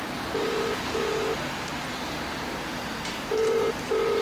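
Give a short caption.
A telephone ringing in the British double-ring pattern.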